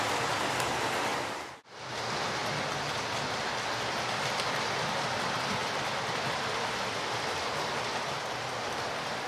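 Model trains running on the layout's track, a steady even rushing rattle of wheels and motors on the rails. It cuts out for a moment about one and a half seconds in and then carries on as before.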